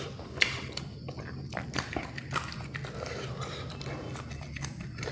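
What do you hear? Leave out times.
Close-up chewing and crunching of KFC fried chicken wings, with irregular sharp crunches and mouth noises throughout. A steady low hum runs underneath.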